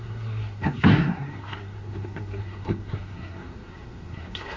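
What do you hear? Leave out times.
Light handling sounds at a table of fast food: scattered small clicks and rustles as a hand goes among French fries and paper packaging.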